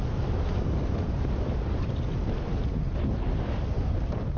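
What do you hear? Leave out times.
Wind buffeting the camera microphone of a skier moving downhill, mixed with the steady hiss of skis sliding over packed snow.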